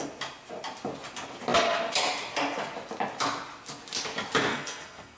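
Sharp clicks and metallic clinks of pliers working the small plastic clips that hold the hood release cable, the clips being squeezed and pulled free. The loudest knocks come about one and a half seconds in and again near the end.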